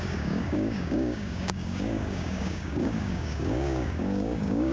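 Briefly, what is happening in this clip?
Dirt bike engine heard from on board, revving up and falling back again and again as the rider works the throttle.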